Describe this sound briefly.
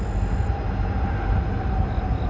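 Steady low rumble of a running vehicle, with a faint tone that slowly falls in pitch.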